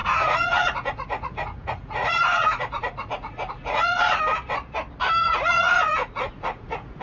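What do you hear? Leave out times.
Chickens clucking.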